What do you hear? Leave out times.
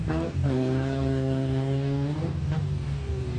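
Demolition derby car's engine revving hard over and over, its pitch climbing and dropping several times, over the steady low running of other engines.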